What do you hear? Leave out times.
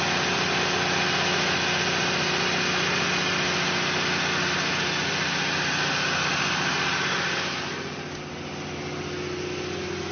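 Cummins 6CTA turbocharged inline-six diesel engine of a brand-new 200 kVA generator set, running steadily at constant speed, heard close up in the engine compartment.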